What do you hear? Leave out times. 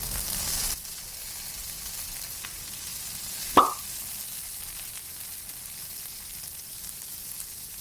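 Hot oil sizzling in a frying pan as green chillies, onion and capsicum fry, stirred with a spatula.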